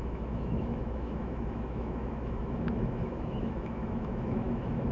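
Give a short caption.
Car driving noise heard from inside the car.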